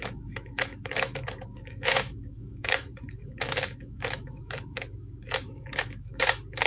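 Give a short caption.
ShengShou 3x3 plastic puzzle cube being turned by hand.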